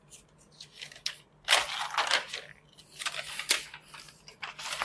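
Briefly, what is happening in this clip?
Paper packaging rustling and crinkling as the wrap around a new laptop is pulled open. It starts quietly.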